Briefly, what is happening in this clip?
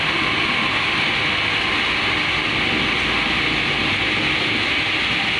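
Blade of an OSC-TITAN 5-axis CNC stone bridge saw cutting a bevel along a stone slab: a steady, loud grinding hiss over the motor's hum.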